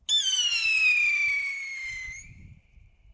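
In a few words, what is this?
firework rocket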